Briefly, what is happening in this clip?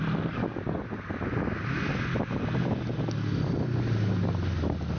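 Subaru Liberty RS Turbo's turbocharged flat-four engine accelerating hard through the gears on several passes, its pitch climbing repeatedly and dropping back at each gear change.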